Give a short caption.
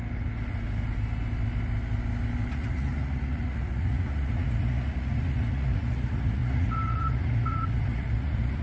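XCMG XE35U mini excavator's 25 hp diesel engine running steadily under hydraulic load as the machine swings and works its boom and bucket.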